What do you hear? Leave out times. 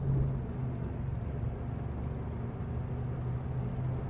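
1935 Rolls-Royce 20/25's straight-six engine running on the move, heard from inside the cabin as a steady low drone mixed with road noise.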